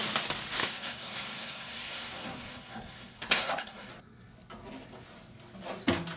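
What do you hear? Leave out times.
A new bathroom exhaust fan being unpacked from its box: a long run of irregular rustling, knocks and clinks as the fan and its parts are handled.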